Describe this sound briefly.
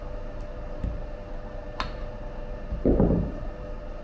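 Hardened geopolymer mortar prisms and steel mould plates being knocked loose and set down on a hard bench: a dozen or so separate clunks and clacks at irregular intervals.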